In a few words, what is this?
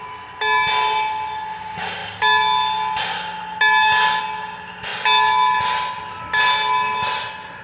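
steam locomotive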